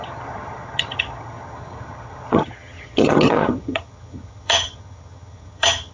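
Sharp metallic clicks, roughly one a second with a short clatter about three seconds in, as the throttle spindle and brass butterflies of a Dellorto DHLA carburettor are worked by hand and snap shut against the bores. A faint steady hum sits underneath.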